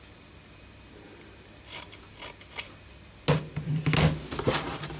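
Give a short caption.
Scissors cutting through a pad of steel wool: two runs of crisp snips and rustling with a short pause between them.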